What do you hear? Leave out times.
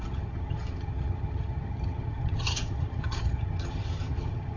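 Tortilla chip with dip being bitten and chewed close to the microphone: scattered crunches and sharp clicks, with clinks of a dish and utensil, over a steady low hum.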